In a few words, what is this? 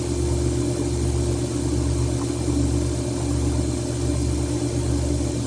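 hum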